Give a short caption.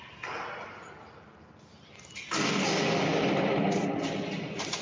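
Scattered clicks and knocks of hardware being handled during assembly of a manual rotary screen printing press.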